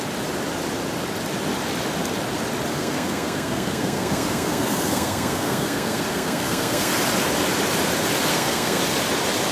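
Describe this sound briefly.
Ocean surf breaking and washing over a rocky shore: a continuous rush of water that swells gently louder and eases off as successive waves come in.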